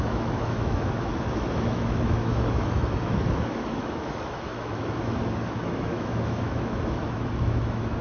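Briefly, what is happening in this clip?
Meitetsu 2200-series electric train standing at a platform, its equipment giving a steady low hum.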